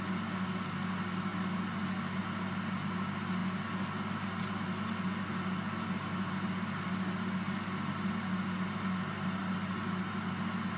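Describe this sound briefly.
Electric fan running with a steady hum while acetone is sprayed on an ABS print to vent the vapour.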